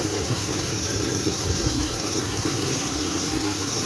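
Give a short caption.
A steady mechanical hum holding a constant low tone, with uneven wind rumble on the microphone.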